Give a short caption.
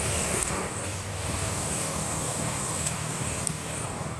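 Steady low rumble of motor traffic.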